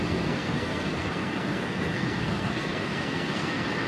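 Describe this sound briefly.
Long freight train of covered wagons rolling past: a steady rumble and rattle of steel wheels on rail, with a faint high-pitched wheel squeal.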